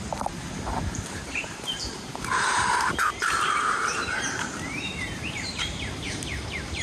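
Outdoor park ambience with a songbird singing a quick run of down-slurred chirps in the second half. A brief harsh, rasping sound comes about three seconds in and is the loudest thing heard.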